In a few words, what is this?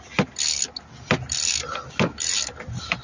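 ratchet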